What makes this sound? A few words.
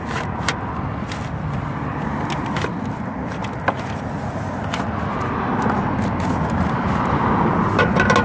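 background noise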